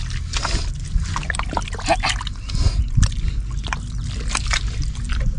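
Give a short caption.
Shallow muddy water sloshing and splashing in irregular bursts, with sharp clicks and squelches, from fish being caught by hand in a drained wetland.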